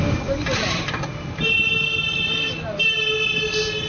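Vehicle horn honking in two long, steady, high-pitched blasts, the first starting about one and a half seconds in and the second right after it, over road and traffic noise.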